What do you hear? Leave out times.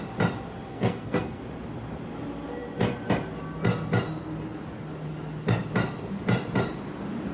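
JR West 223 series 1000-subseries electric train running along the platform.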